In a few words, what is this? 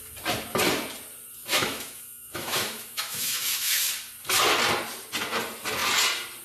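sheet metal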